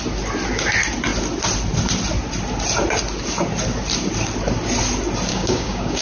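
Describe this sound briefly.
Wooden spatula scraping and knocking against a non-stick kadai as chopped vegetables and wheat flour are stirred and roasted: an irregular run of clicks and scrapes.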